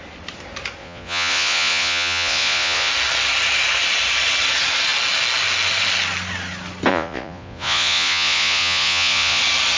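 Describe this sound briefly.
Handheld power tool running at high speed as it grinds old head gasket material off an ATV cylinder head.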